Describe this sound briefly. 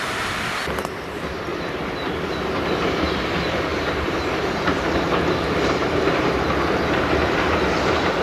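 Steam-hauled train.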